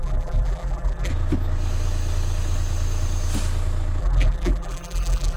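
Mercedes-Benz Actros 1843's V6 diesel idling steadily, heard from inside the cab, with a few light clicks. Near the end, compressed air begins to hiss from the truck's air-brake system.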